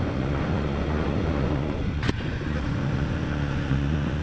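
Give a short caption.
Motorcycle engine running while riding.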